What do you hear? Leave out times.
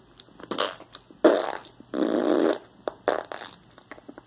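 Mouth-made fart noises imitating diarrhea: about five separate bursts.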